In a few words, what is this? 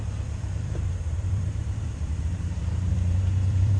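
vehicle engine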